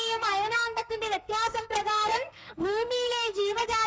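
A woman singing a devotional verse into a microphone, in short phrases with long held notes.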